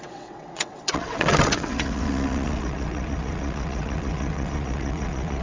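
VW T4 van's engine started: a click, a brief crank by the starter, and it catches about one and a half seconds in, then idles steadily.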